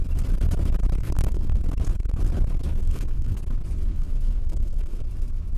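City bus driving over a cobblestone street, heard from inside the cab: a loud, steady low rumble from the tyres on the setts, with constant rattles and jolts.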